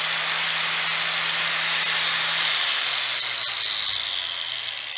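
Angle grinder with a sanding disc spinning free with nothing against it. About three seconds in its hum drops in pitch, and it fades as the disc winds down.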